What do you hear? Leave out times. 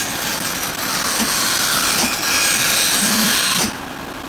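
Bandsaw with a narrow blade cutting curves in a wooden board, a rasping hiss of the blade in the wood. It comes in two long cuts.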